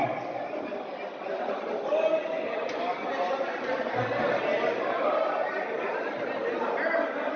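Indistinct chatter of several people talking in a large hall, with no one voice clear.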